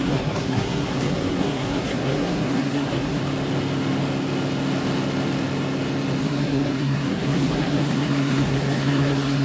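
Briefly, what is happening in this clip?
Ford V8 engine of a Zenith CH801 bush plane heard from inside the cockpit in flight, a steady drone with propeller and wind noise.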